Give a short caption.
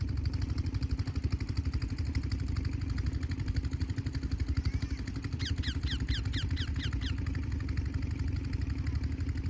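An engine runs steadily with a low hum. Over it come shrill bird calls: short bursts of rapid chattering.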